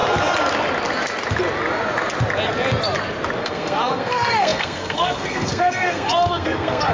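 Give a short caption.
Live basketball game sound on a hardwood court: sneakers squeaking in many short chirps and the ball bouncing, over the chatter and calls of the gym crowd.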